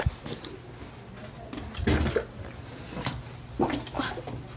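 Handling noise from a phone being moved about: scattered rustles and knocks, with one heavier thump about one and a half seconds in.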